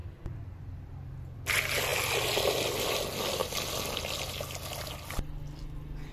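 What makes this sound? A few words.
pouring liquid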